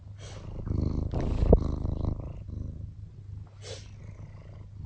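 Black house cat purring steadily right against the phone's microphone. Its fur brushes over the phone, giving a louder rustling stretch with a sharp knock about one and a half seconds in, and a short breathy noise near four seconds in.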